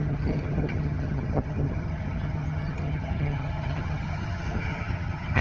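Caterpillar E120B hydraulic excavator's diesel engine running steadily as it swings a loaded bucket over a truck, a low, even drone whose note firms up about two-thirds of the way through as the boom lifts.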